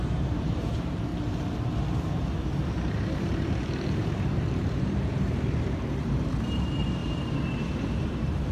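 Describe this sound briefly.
Steady low rumble of city traffic.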